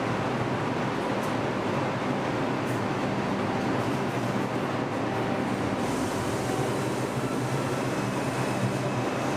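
An R142A subway train standing at a station platform with its doors open, its equipment humming steadily. A faint high whine joins about six seconds in.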